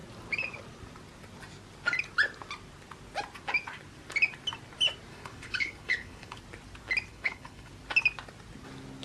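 Baby capuchin monkey giving a run of short, high squeaks and chirps, one or two a second, while it sucks milk from a bottle.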